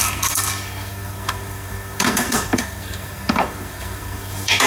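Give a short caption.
About half a dozen sharp metallic clinks and taps from a socket wrench and the loosened 10 mm coil-on-plug bolts on the engine.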